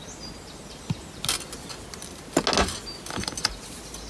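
A few light clicks of flush cutters snipping the tail of a fine copper weaving wire, then a short, louder clatter about two and a half seconds in, with faint ticks after.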